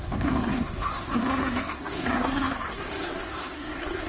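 Penguins in a colony calling, with several harsh pitched calls following one another about a second apart.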